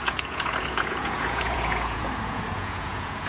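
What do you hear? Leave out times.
Iced coffee being poured from a glass bottle over ice cubes in a tall glass: a steady pouring trickle.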